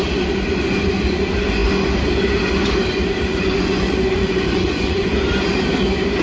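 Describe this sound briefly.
Grain train hopper wagons rolling past on steel wheels.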